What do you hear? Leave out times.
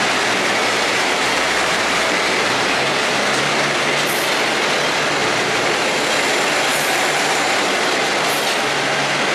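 KiHa 85 series diesel multiple unit pulling out and passing close by, its Cummins diesel engines running under power over steady wheel and rail noise.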